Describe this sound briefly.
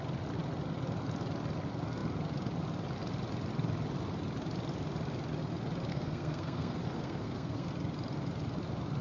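Motors of several outrigger fishing boats running steadily as the boats push out through breaking waves, mixed with the constant wash of surf.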